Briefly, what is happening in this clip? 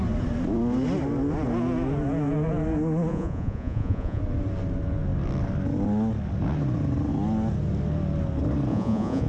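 TM 125 MX two-stroke motocross engine revving hard and dropping back again and again through gear changes and throttle work, heard on board from the rider's helmet camera with wind rushing underneath.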